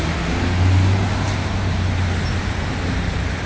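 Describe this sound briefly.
Road traffic on a busy multi-lane city avenue.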